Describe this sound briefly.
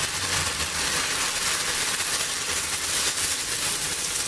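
Cucumber chilla batter sizzling in hot oil on a cast-iron tawa: a dense hiss that starts abruptly as the batter is poured and goes on steadily while it is spread.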